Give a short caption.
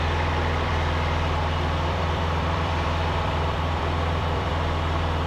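Liberty XL2's Continental IO-240 four-cylinder engine and propeller droning steadily at climb power, heard inside the cockpit.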